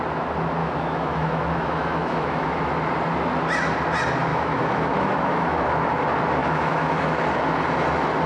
Soundscapes > Urban
A garbage truck arrives to collect the refuse from a large dumpster and then leaves.
garbage, ambience, field-recording, noise, city, traffic, dumpster, urban